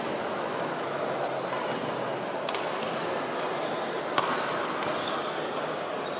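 Badminton play in a large, echoing sports hall: sharp cracks of rackets striking shuttlecocks, three of them, the loudest about two-thirds of the way through, and short squeaks of shoes on the wooden court floor, over a steady din of many courts and people.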